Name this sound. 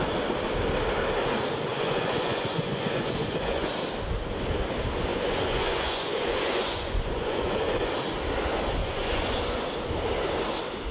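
freight train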